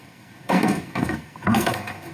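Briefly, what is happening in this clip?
Portable folding wheelchair boarding ramp being handled and moved at a train doorway.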